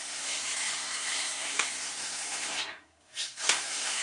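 A sheet of paper being crumpled and crinkled in the hands: a dense, crackly rustle that stops briefly about two and a half seconds in, then starts again.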